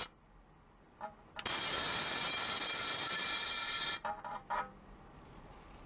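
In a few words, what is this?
handheld vibrator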